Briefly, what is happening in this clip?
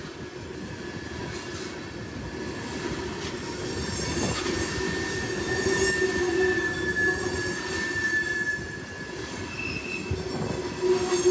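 Train of tank cars rolling past on a curve: a steady rumble of steel wheels on rail, with wheel squeal from the curve in several high, drawn-out tones that come and go and swell louder a few times.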